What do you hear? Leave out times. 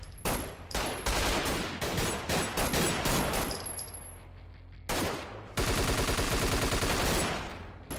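Gunfire in a shootout.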